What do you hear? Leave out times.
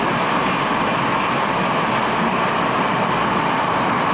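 Steady running noise heard from inside a Metrowagonmash 81-765 "Moscow-2019" metro car as the train travels at speed.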